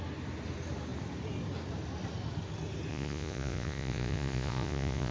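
Street traffic ambience: a steady low engine rumble from vehicles on the road, with an even background hiss and faint distant voices near the end.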